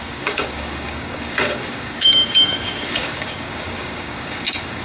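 Sharp metallic clicks and clinks of a tool working a small retention clip out of a rear drum brake assembly: about five ticks spread over a few seconds. The loudest comes about two seconds in and leaves a brief ringing tone.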